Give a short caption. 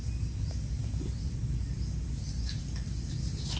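Outdoor background: a low rumble with a few faint, short high chirps scattered through it.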